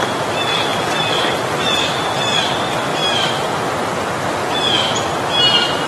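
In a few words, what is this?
bird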